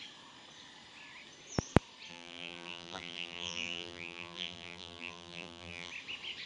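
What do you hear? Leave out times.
Birds chirping with many short, high calls.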